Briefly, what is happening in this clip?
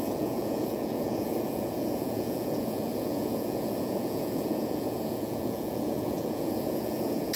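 Hand hammer striking hot steel on an anvil, forging a knife blade.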